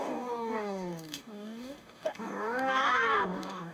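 A cat yowls twice in long drawn-out calls. The first falls in pitch; the second is louder and rises, then falls. These are cries of distress at being held down on the exam table.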